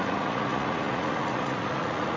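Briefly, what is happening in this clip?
Lubro Scharmann FU 700 universal milling machine running idle, with no workpiece: a steady hum of motor and gearbox. A few sharp clicks sound over it.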